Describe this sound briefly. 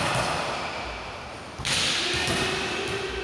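Ball bouncing on a hard floor, repeated thuds throughout, with people's voices now and then.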